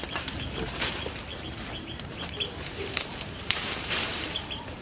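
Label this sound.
leaves rustling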